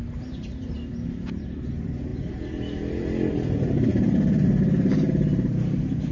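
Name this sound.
vehicle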